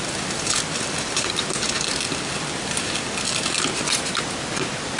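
Adhesive vinyl being peeled by hand off its paper backing, the cut waste lifting away around the shapes: faint, scattered small crackles and ticks.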